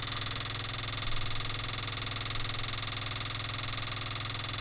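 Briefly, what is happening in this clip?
A steady mechanical hum.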